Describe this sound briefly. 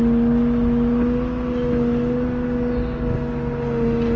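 Liebherr A913 Compact wheeled excavator's diesel engine and hydraulic pump running with a steady hum. The pitch sags briefly several times as the hydraulics take load while the Steelwrist tiltrotator works the grading beam over the gravel.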